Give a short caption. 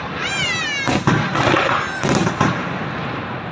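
Aerial fireworks display: shells bursting in dense barrages of bangs and crackle, broken by short pauses.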